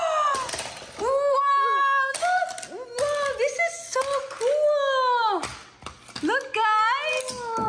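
Excited high-pitched voices: drawn-out wordless squeals and exclamations that slide up and down in pitch, with a short lull about three-quarters of the way through.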